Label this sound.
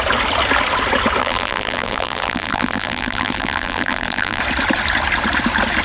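creek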